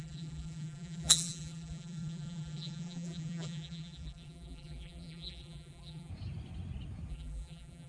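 A golf club strikes a ball once, about one and a half seconds in: a single sharp click with a brief ring. A steady low hum runs underneath and fades out around halfway through, and faint bird chirps are heard.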